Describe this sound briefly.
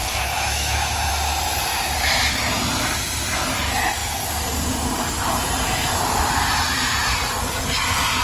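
Grant's handheld steam cleaner jetting steam onto a truck's wheel rim: a steady hiss.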